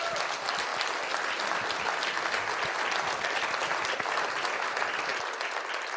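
Audience applauding: a steady clatter of many hands clapping, easing a little near the end.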